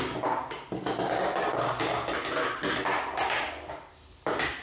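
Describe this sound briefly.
Plastic sport-stacking cups (Speed Stacks) clattering rapidly as they are stacked up and down on a stacking mat in the cycle sequence.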